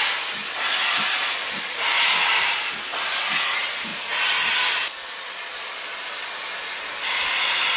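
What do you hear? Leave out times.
Steam locomotive sound.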